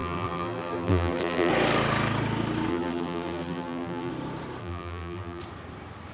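Motorbike engine passing close by, growing louder about half a second in and then slowly fading away.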